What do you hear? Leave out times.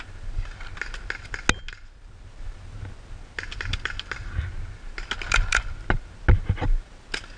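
Paintball marker shots: sharp pops.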